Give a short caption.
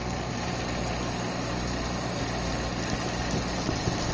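Steady low mechanical hum.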